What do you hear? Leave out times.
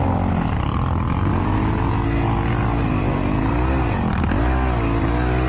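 Yamaha YFZ450R sport quad's single-cylinder four-stroke engine at race pace, its pitch rising and falling over and over as the throttle is worked.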